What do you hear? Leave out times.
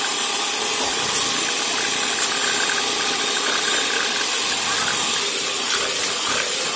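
Miyako electric hand mixer running steadily, its beaters whisking a thin batter in a plastic bowl, with a constant motor hum under the whir.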